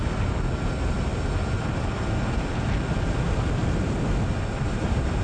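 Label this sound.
electric motorbike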